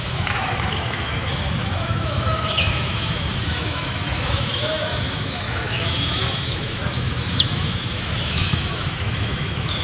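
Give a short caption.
Basketball game sounds in a large gym: the ball bouncing on the hardwood court, short sharp sneaker squeaks, and indistinct players' and spectators' voices over a steady echoing hall din.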